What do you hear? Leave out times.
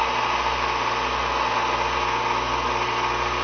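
HAM-IV antenna rotor's motor and metal gear train running steadily, freshly greased: nice and even and much smoother, though still noisy.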